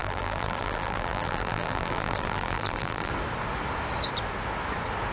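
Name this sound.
bird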